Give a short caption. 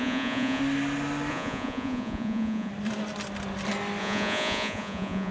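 Rally car engines running hard at high revs as cars race through a stage one after another. The pitch climbs and drops with throttle and gear changes.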